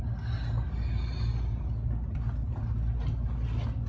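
A steady low rumble with a few faint, short knocks in the second half.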